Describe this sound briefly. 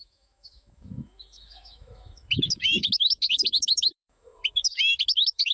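European goldfinch singing in bursts of rapid, high twittering trills.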